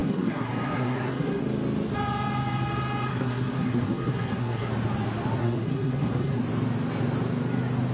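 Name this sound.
horn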